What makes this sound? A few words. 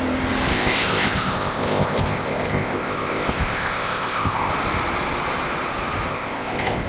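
traffic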